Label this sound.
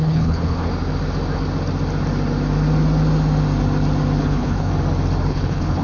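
garbage truck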